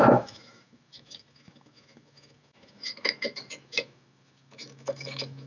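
Small clicks, scrapes and rattles of a ceramic crucible being handled and worked out of the metal cradle of an antique centrifugal dental casting machine. The loudest is a short scrape or clatter at the very start; a few light clicks follow about two and a half seconds in, and more rattling near the end.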